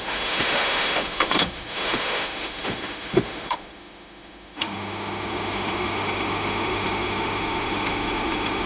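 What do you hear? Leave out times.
Chinese mini lathe motor running with the chuck spinning, a steady whine that bends in pitch and fades as the speed control potentiometer is turned down.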